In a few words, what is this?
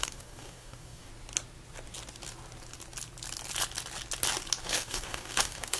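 foil wrapper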